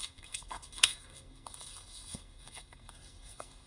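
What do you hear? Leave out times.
Paper and cardstock being handled.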